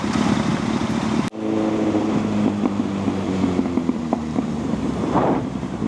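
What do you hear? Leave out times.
Motorcycle engine running at low road speed.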